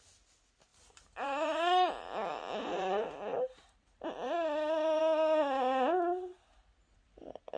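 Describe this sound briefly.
A feverish toddler moaning in his sleep.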